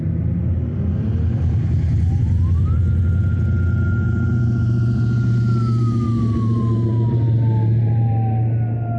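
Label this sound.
car engines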